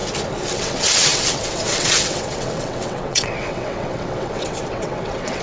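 Handling of a paper fast-food wrapper while eating: two short rustles about one and two seconds in, then a single sharp click, over a steady background hiss.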